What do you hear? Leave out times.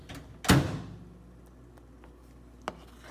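A spatula clacking and scraping against a frying pan as sardines and egg are stirred: irregular knocks.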